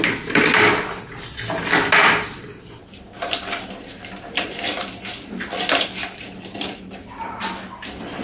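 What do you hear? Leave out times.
Mice scrabbling over a cut plastic water-bottle trap.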